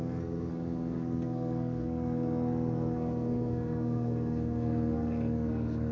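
A steady, even hum made of several stacked pitches, unchanging throughout.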